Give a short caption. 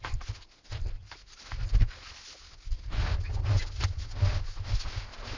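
Knocks, scrapes and heavy thumps as a cardboard-wrapped tabletop is handled and slid into a pickup truck's bed.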